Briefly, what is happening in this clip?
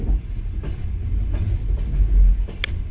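Moving passenger train heard from inside the carriage: a steady low rumble from the running gear, with irregular clicks and knocks from the wheels on the rails.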